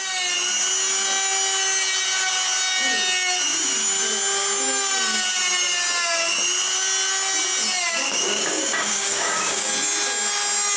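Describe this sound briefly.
Small hand-held rotary tool with a small disc attachment, whining at high speed as it is worked along the edges of black-painted steel parts, wearing the paint off to weather them. The whine wavers in pitch as it presses on the metal.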